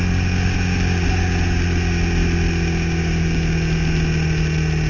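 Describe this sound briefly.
Vehicle engine under way on the road.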